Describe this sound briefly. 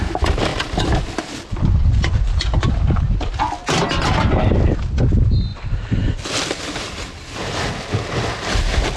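Gloved hands rummaging through a black plastic garbage bag in a wheelie bin: the plastic rustling and crinkling, with many sharp clicks and knocks. Wind buffets the microphone underneath.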